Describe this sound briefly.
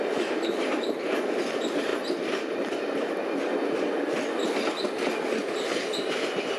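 Steady, loud rumbling noise of a vehicle in motion.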